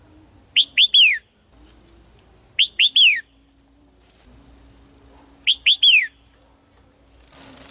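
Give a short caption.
Caged female red-whiskered bulbul calling.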